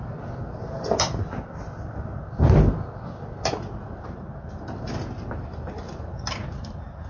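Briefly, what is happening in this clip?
Plastic clothes hangers and peg hangers clacking against a metal drying rail as laundry is hung up: about fifteen sharp clicks and knocks at uneven intervals, over a low steady background noise.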